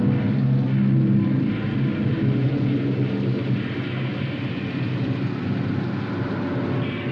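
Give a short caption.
A film clip's soundtrack.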